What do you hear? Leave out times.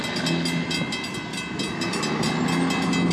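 Two mechanical railroad crossing bells ringing with rapid, steady strokes at an activated crossing.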